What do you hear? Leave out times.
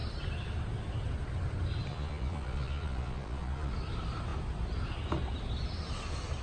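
Outdoor ambience: faint bird calls over a steady low rumble.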